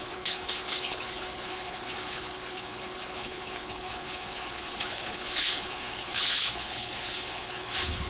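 A few light clicks and two short rustles, from a kitten playing fetch with a paper wad across a carpeted room, over a steady faint electrical hum.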